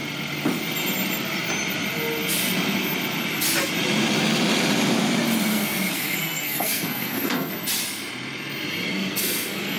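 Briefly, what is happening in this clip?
Rear-loader garbage truck running at the curb while its crew empty plastic garbage toters into the hopper by hand. The engine and packer hydraulics run throughout, under repeated sharp knocks and bangs of carts and lids against the hopper.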